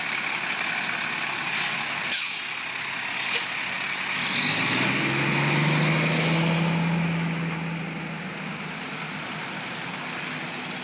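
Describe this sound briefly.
Diesel fire-truck engines idling, with two stretches where the engine note rises and swells as a truck pulls off.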